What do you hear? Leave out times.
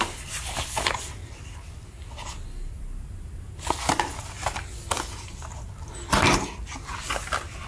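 Cardboard phone box and its plastic wrap being handled and opened: rustling, scraping and light clicks, with three louder knocks, the loudest late on.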